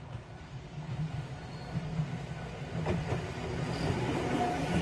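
Randen two-car tram (Mobo 624 and 625) approaching and rolling past, its wheels on the rails growing steadily louder as it nears. There is a sharp knock about three seconds in.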